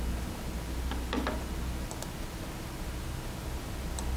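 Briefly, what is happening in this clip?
Sparse computer mouse clicks, one at a time, over a faint steady hum.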